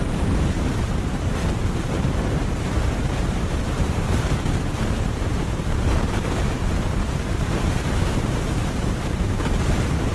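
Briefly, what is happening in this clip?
Steady wind buffeting the microphone, a constant low rumble with a hiss above it.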